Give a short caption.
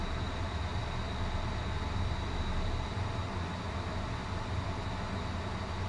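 Steady engine and airflow noise of an Airbus A321 heard from the cockpit.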